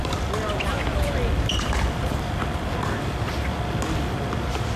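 Scattered sharp knocks of tennis balls bouncing and being struck on an outdoor hard court, with faint distant voices and a faint steady hum behind them.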